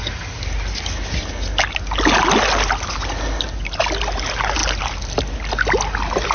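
Stand-up paddleboard paddle strokes in calm water: the carbon paddle's blade dipping and pulling, with splashing and dripping, louder about two seconds in. A steady low rumble runs underneath.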